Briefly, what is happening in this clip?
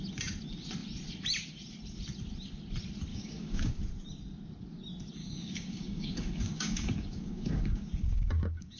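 Small birds feeding from stainless steel trays: brown-eared bulbuls and Eurasian tree sparrows pecking and tapping at seeds on the metal, with wings flapping as sparrows fly in and out.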